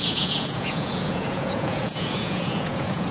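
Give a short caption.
Birds singing.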